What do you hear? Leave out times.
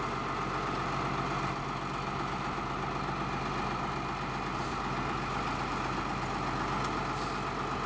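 Ford TW25 tractor's six-cylinder turbo diesel running steadily at idle.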